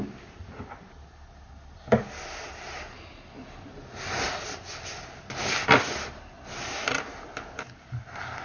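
A small wooden block handled on a wooden workbench: a knock about two seconds in, then wood sliding and scraping against wood, with a sharper knock around the middle and a few light clicks near the end.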